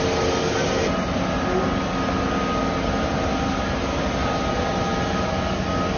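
Diesel engine of a Kubota DC95GM combine harvester running steadily as the machine moves under its own power. The sound shifts abruptly about half a second in.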